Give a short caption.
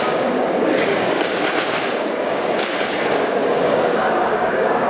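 Airsoft pistol fired in quick strings of sharp shots.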